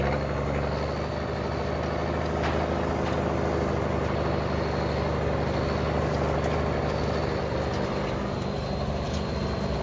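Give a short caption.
M35A2 army truck's inline-six multifuel diesel engine running steadily, heard close from on top of the truck.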